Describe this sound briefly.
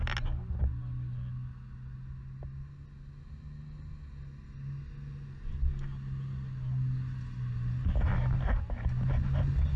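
A 4x4's engine working at low revs up a steep rocky track.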